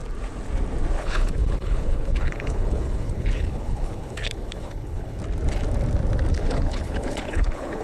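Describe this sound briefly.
Longboard's hard stock wheels rolling over rough asphalt, a steady low rumble, with wind noise on the microphone and a few brief scuffs.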